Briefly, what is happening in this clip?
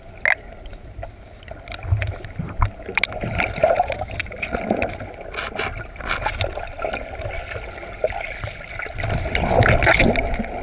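Underwater noise heard through a GoPro HD Hero's waterproof housing as a free diver swims down: muffled gurgling water.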